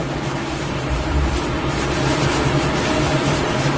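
A thin plastic bag rustling and crinkling while raw meat slides out of it into an aluminium pot, over a steady low hiss and hum.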